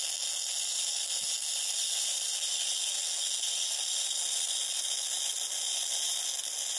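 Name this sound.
welding arc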